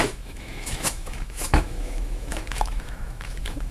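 Coloring-book packs with attached plastic-wrapped markers being handled and laid down on a table: scattered light knocks and rustles of paper and packaging.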